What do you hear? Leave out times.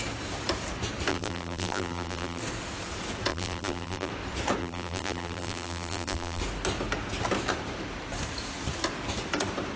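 Automatic round-bottle labeling machine running, with the steady hum of its conveyor and applicator drive and frequent irregular clicks and clacks as bottles pass through and labels are applied.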